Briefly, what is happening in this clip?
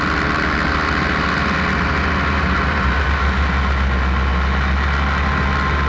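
Paramotor engine and propeller running steadily at flying power.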